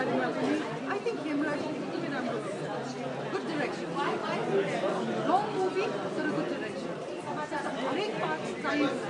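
Speech only: a woman talking, over the chatter of many other voices in a crowded hall.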